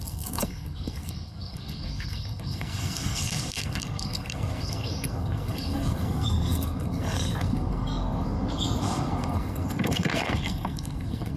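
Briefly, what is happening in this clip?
Small birds chirping in quick repeated runs.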